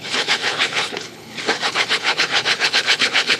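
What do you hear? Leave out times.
Hands lathering a soaked, softened bar of Lervia milk soap and a foam sponge in a basin of suds: wet, frothy rubbing and squeezing in quick, even strokes.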